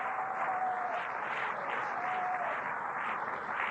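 Audience applauding and cheering, a steady wash of clapping with a few voices calling out, heard through an old cassette recording of a live hall.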